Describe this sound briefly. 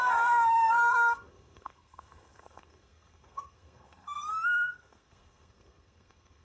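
Small long-haired dog whining in high-pitched cries.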